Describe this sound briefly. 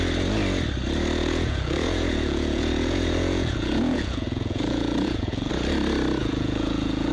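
Husqvarna dirt bike engine, loud and close, revving up and down continuously as the rider works the throttle over rough, rooty single track.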